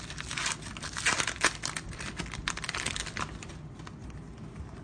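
Crinkling and crackling of a Pokémon booster pack's foil wrapper as it is handled and pulled open. It dies down after about three and a half seconds to light handling of the cards.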